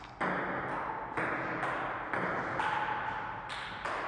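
Table tennis rally: the celluloid ball clicking off the paddles and bouncing on the table, about two hits a second, each click ringing on in a bare, echoing room.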